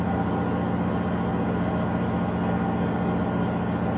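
Steady low drone of marine diesel engines from a bulk carrier and its tugboats manoeuvring to berth: an even hum of several low tones that holds unchanged.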